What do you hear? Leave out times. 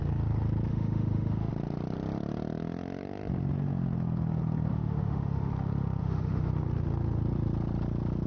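KTM 690 SMC R's single-cylinder engine breathing through a full LeoVince exhaust, revving up and down repeatedly as the bike accelerates and slows.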